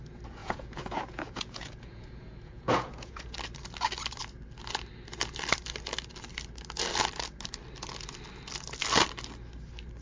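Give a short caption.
A sealed trading card box and the wrapped pack inside being torn open by hand: irregular crinkling and rustling of wrapper and cardboard.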